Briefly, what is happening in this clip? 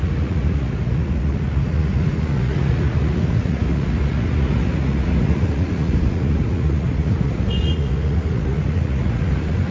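Dense road traffic, many engines running and passing steadily.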